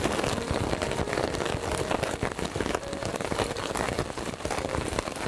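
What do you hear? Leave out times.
Heavy rain falling, with many close drops striking a surface in a dense, irregular patter.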